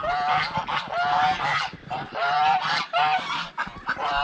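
Domestic geese honking over and over, one call after another about every half second.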